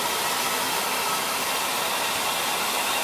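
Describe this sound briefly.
Steady hiss of steam from the BR 58 311 steam locomotive standing still, with no exhaust beats.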